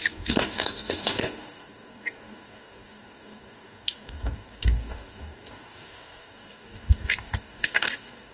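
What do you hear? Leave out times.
Faceted beads shaken out of a makeup compact into a plastic tray of clear slime, with the clicking of makeup containers being handled. A few short bursts of clicks and rattles.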